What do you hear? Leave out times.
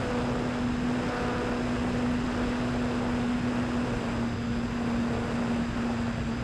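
Electric motor and propeller of a Pelikan Gama 2100 electric motor glider, heard from a camera on the model: a steady motor whine over rushing air. The motor slows.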